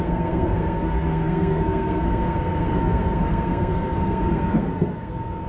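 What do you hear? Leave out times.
Interior running sound of a Keikyu 1500 series electric train with Mitsubishi GTO-VVVF control, with a steady rumble and a steady whine as it runs into a station and comes to a stop.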